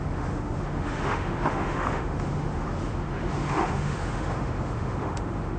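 A boat's motor running steadily at idle, a low even hum, with wind and water noise over it.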